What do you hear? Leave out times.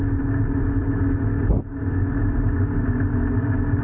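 Motor vehicle engine running steadily under way, its low hum wavering a little in pitch.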